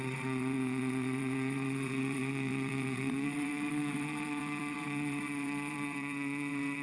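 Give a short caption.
Onboard sound of a ParkZone Extra 300 RC plane's electric motor and propeller in flight: a loud, steady drone.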